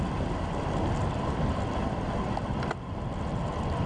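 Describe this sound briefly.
Wind rushing over a bicycle-mounted camera's microphone, mixed with tyre hiss on a wet road, as the bike rides at speed. The noise is steady and loud, with a few brief dips.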